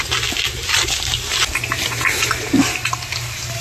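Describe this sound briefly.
Basset Hound puppies, about three weeks old, eating soft puppy mush from a stainless steel feeding pan.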